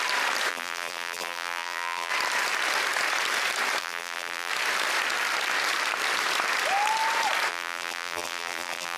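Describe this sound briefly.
Audience applauding steadily for the dancers' curtain call, a dense continuous clapping.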